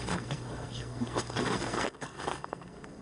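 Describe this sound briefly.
Hands working a car-side tent's fabric and strap: short bursts of rustling and scraping.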